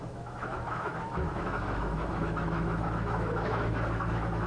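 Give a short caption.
Lottery ball-draw machine running.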